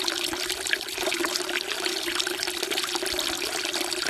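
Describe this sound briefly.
Water falling steadily into a stone temple water trough (sugwak), a continuous splashing trickle.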